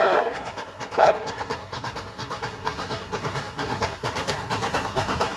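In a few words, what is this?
steam train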